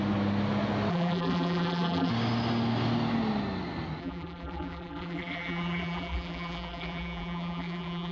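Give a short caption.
Road traffic with heavy diesel vehicles, a loaded truck and tour buses, driving past. Their engine notes rise and fall in pitch as they pass.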